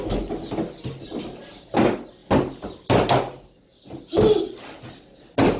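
A string of about seven sharp knocks and bangs, irregularly spaced from about one and a half seconds in, with softer shuffling thumps before them, inside a small enclosed play hut where children are running about.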